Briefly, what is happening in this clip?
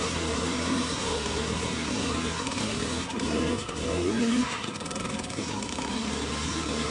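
Two-stroke enduro motorcycle engine revving hard.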